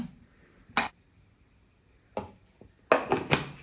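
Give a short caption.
A protein shake being made in a plastic shaker bottle.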